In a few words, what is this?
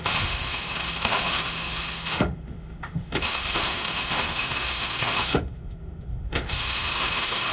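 welding arc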